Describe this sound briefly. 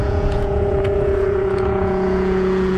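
BMW 335i's N54 twin-turbo straight-six, fitted with upgraded 19T turbos, heard from inside the cabin.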